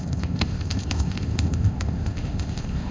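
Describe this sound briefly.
Wood campfire crackling, with irregular sharp pops and snaps from burning split logs.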